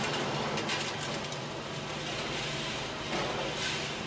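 Liebherr tracked excavator's diesel engine running under load as its demolition grapple tears into a workshop building, with crunching and clattering of sheet metal and rubble, busiest in the first second and a half and again a little after three seconds.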